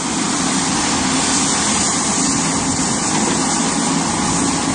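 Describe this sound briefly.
Hidromek HMK300LC-3 crawler excavator's diesel engine running steadily under working load while digging.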